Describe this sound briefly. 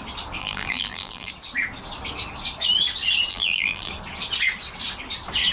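A group of caged small songbirds chirping and calling, many short overlapping chirps and brief trills, with some wing fluttering.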